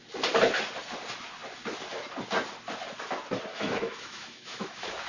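Rummaging and handling noises: rustling with light knocks and clicks in irregular bursts.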